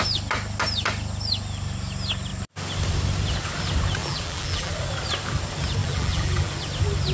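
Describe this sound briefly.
Chickens chirping in short falling notes, over a low steady background rumble. Two quick runs of sharp knocks.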